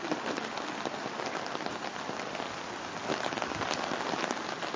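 Steady rain falling, with many single drops ticking close to the microphone.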